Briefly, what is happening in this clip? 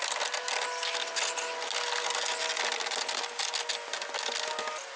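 Screwdriver and bare copper ground wires being worked in a metal breaker panel: frequent small metallic clicks, taps and scrapes as screws are turned and wires moved from the neutral bus to a separate ground bus bar.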